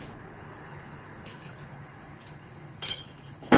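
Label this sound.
spoon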